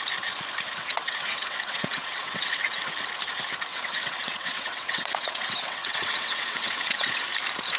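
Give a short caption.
Hoofbeats of a ridden horse on a sand arena, an uneven run of soft thuds and clicks as it moves at walk and canter.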